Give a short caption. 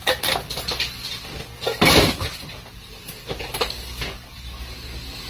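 Scattered clinks and knocks of a metal can and a spoon against a crock-pot as kidney beans are knocked and scraped out of the can.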